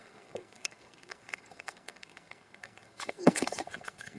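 Ring-tailed lemurs moving about and handling the camera: scattered small clicks and scratches, with a louder cluster of knocks and rustles about three and a half seconds in.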